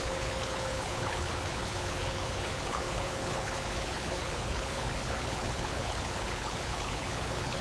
Walking Holme Holme Mill
The river as it passes the mill.